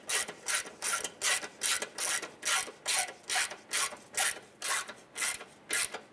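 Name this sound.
ratchet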